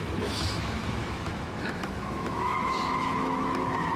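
A loud, steady, high squealing tone sets in about halfway through and holds, over a low rumble.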